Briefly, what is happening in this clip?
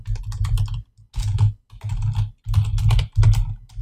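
Typing on a computer keyboard: irregular runs of quick keystroke clicks broken by short pauses.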